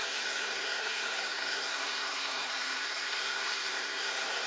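Table saw running at full speed with a steady whine from its motor and spinning blade. It is set up to trim the ends of two wooden pieces level.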